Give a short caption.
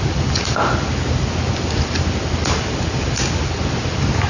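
Scattered faint clicks and snips, about nine in all, as scissors cut pieces off a lip balm stick and plastic lip balm tubes are handled. Between them there is near silence.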